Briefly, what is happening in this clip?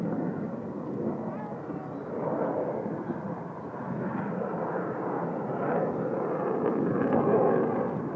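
Avro Vulcan's four Rolls-Royce Olympus jet engines rumbling in the distance, swelling and fading as the bomber passes.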